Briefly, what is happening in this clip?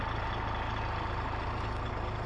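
Truck engine idling steadily, with a few short hisses.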